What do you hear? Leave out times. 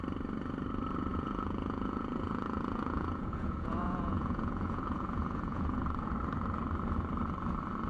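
Suzuki motorcycle riding at road speed: engine running under wind and road noise, heard from the rider's position.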